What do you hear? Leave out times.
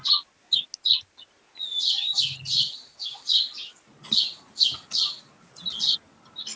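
Small birds chirping faintly in quick, high twitters that come in bursts throughout.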